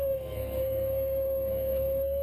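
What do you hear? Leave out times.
Cat MT765C track tractor running steadily under load from the PTO-driven unloading auger of a Kinze 1050 grain cart emptying corn into a semi trailer, heard from inside the cab as a loud, steady drone.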